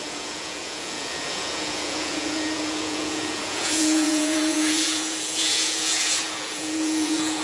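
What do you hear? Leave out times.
Wet-and-dry canister vacuum cleaner running with a steady motor hum and a continuous rush of suction. The airflow hiss swells and falls several times as the hose nozzle moves over and off a leather sofa.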